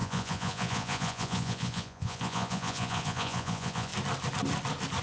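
A stiff wire brush scrubbed rapidly back and forth over the base of a turkey tail fan, scraping meat and gunk off the feather quills. There is a brief pause about one and a half seconds in, and the brushing stops just before the end.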